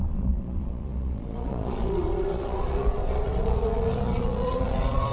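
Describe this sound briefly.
Car engine accelerating hard over road rumble.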